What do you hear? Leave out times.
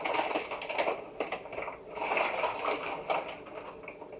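A plastic bag crinkling as it is handled, in two spells of crackly rustling.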